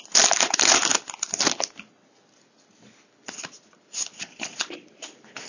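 Foil trading-card pack wrapper crinkling loudly as it is torn and pulled off the cards for about two seconds. After a short pause come softer, short rustles of the cards sliding against each other as they are handled.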